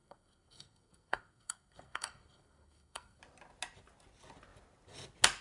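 Flat-blade screwdriver prying at a small rectangular metal cover piece on a Stihl MS180C chainsaw's housing: scattered light metal scrapes and clicks, with the sharpest click near the end.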